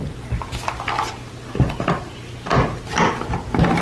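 Orange plastic top cover of a Jon Cutter G5800 chainsaw being fitted onto the saw body: a few light plastic clicks and knocks with some rubbing, the two loudest near the end.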